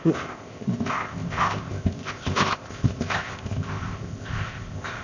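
Hoofbeats of a horse circling on a lunge line over sand footing: a steady beat of a little under two strides a second.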